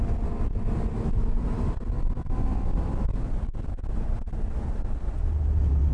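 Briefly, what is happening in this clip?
Motorcycle engine pulling hard.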